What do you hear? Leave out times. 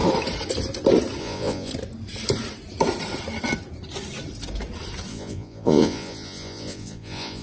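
Cooked green chillies being scraped with a spoon out of a metal pan into a plastic blender jar: scattered sharp knocks of spoon and pan rim against the jar, with soft scraping and the wet slide of the chillies between them.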